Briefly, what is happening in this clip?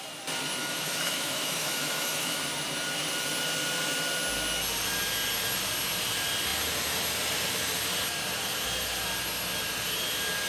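Tineco cordless wet-dry vacuum mop switched on and running as it is pushed across a tile floor: a steady rush of suction air with a high motor whine that climbs briefly as it starts.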